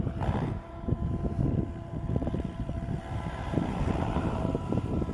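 SAB Goblin 770 electric RC helicopter in flight, its motor and rotors giving a steady whine of several held tones. Gusty wind buffets the microphone underneath.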